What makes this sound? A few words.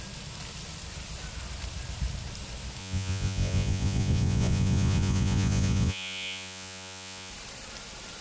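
engine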